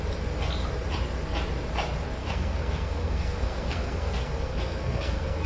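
Close-up eating sounds: coleslaw being chewed, with a string of short, crisp clicks about two to three times a second, and a spoon working in a small cup, over a steady low room hum.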